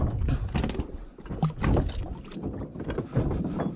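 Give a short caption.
Irregular knocks, thumps and handling noises aboard a wooden fishing boat at sea while a hand line is worked over the side.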